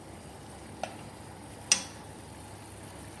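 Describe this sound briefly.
Three short, sharp clicks.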